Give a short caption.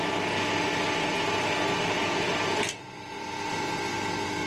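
Metal lathe running under power, geared for single-point thread cutting: a steady mechanical hum with several even whining tones.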